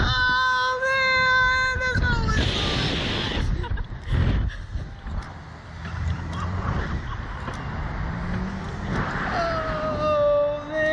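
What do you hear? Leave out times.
Screams and laughing yells from riders just launched on a slingshot reverse-bungee ride.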